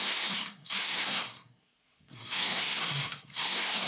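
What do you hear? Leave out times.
Domestic knitting machine carriage pushed back and forth across the needle bed, knitting one row per pass.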